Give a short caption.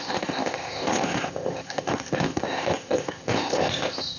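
A few short bird chirps, over irregular sharp clicks and knocks.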